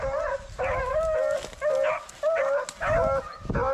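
A pack of beagles baying in short repeated bawls, several voices overlapping at two or three calls a second: hounds giving tongue while running a rabbit's track.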